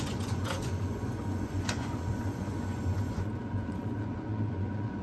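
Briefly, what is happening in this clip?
Cream pasta sauce simmering in a frying pan on a gas stove, with a few small bubble pops over a steady low hum.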